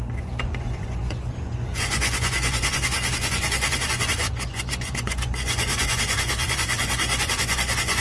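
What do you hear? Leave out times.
Hand scrubbing of a truck PCM's J3 edge-connector pins with a wooden-handled cleaning tool, working silicone and grime off the contacts.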